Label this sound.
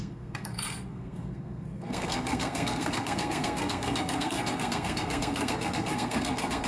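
serger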